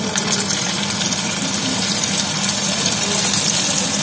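Flour-dredged anchovies sizzling in hot oil in a frying pan as more fish are laid in: a steady hiss, with a few sharp pops near the start.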